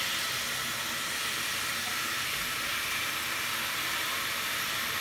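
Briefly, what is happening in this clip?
Handheld shower head running into a filling inflatable baby bathtub.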